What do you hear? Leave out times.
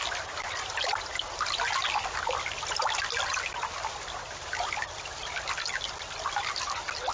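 Small waves lapping and splashing on the river, in short irregular splashes, over a steady low hum.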